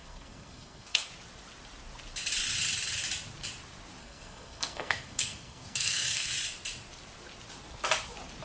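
Ratcheting clicks in two bursts of about a second each, with a few separate sharp metallic clicks in between, as a bicycle pedal is threaded onto the crank with a pedal wrench.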